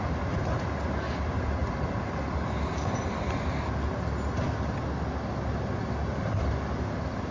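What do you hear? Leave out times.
Idling emergency-vehicle engines: a steady low rumble that starts abruptly after a brief silence, with a few sharp knocks.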